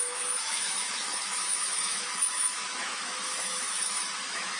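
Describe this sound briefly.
Steady machine noise in a workshop.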